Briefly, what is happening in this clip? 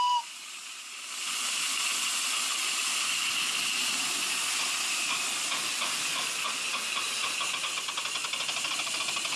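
Miniature live-steam GWR 14xx tank locomotive.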